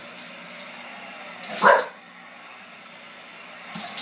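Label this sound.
dog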